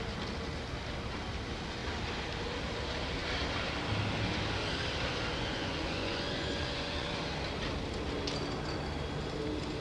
Two large cranes transferring cargo (sand?) from a sea-going vessel onto a river barge. Zoom H2.